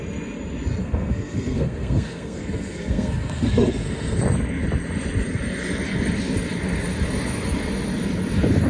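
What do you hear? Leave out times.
AS350 Squirrel helicopter starting up: the turbine's high whine climbs steadily in pitch while a lower hum rises and grows louder as the engine and rotor spool up, over a steady rumble.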